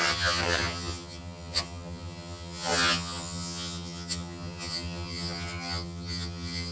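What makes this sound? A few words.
trolling motor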